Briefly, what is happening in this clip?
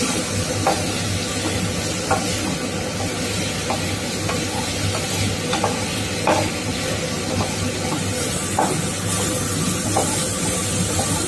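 Chopped cabbage, carrot, onion and green chilli sizzling steadily in oil in a nonstick pan while being stirred with a wooden spatula, with occasional sharp knocks and scrapes of the spatula against the pan.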